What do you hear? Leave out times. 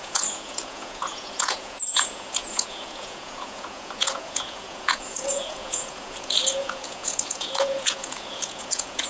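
Crows pecking at a pile of food on gravel close to the microphone: irregular sharp clicks and crunches of beaks striking the food and stones.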